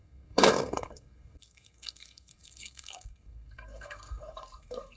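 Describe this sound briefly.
Water poured from a plastic jug, splashing in short irregular spells.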